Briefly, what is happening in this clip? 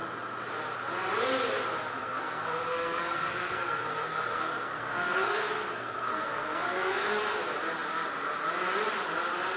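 Small glow-fuel (nitro) engine of a radio-controlled drift car running at high revs.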